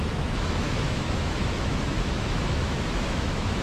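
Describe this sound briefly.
Mountain river rapids: a steady rush of whitewater pouring over boulders.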